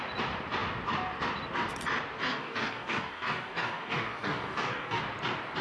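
Norfolk & Western 611, a Class J 4-8-4 steam locomotive, working hard as it pulls its train, its exhaust chuffing in an even beat of about three a second.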